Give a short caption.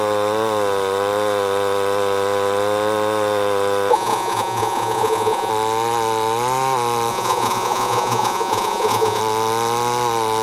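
Large two-stroke chainsaw running at high revs while cutting deep into a big log. The engine note wavers up and down continuously as the chain bogs in the cut and picks up again.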